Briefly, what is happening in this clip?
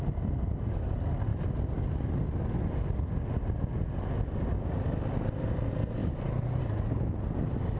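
KTM 690 Enduro R single-cylinder engine running under way on a dirt track, its pitch rising and falling with the throttle, heard with wind rushing past the helmet-mounted camera.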